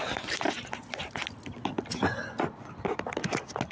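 Handling noise from a phone being moved and set down on concrete: irregular clicks, knocks and scraping on the microphone, with the loudest knock near the end.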